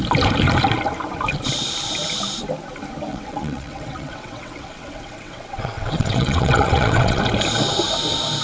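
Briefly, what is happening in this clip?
Scuba diver's regulator breathing, heard through an underwater camera housing.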